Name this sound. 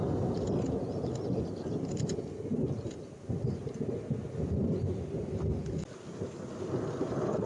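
thunder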